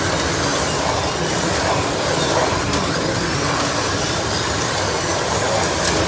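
1/32 scale slot cars running laps on a plastic slot track, a steady whirring of several small electric motors and cars on the track, with a few light clicks.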